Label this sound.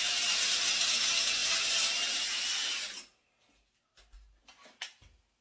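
drill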